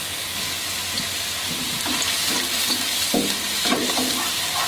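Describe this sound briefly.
Minced garlic sizzling in hot oil in a non-stick pan.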